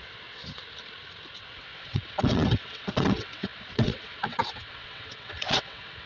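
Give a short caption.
Paper wrapping and clear plastic stretch film rustling and crackling in irregular short bursts as a parcel is wrapped and handled.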